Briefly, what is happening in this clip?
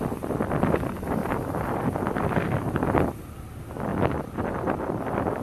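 Motorcycle ridden slowly over cobblestones, heard from a helmet-mounted camera: the engine running under a steady rush of wind noise.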